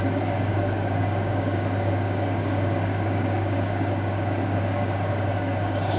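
A steady low mechanical hum, like a motor or fan running, that does not change throughout.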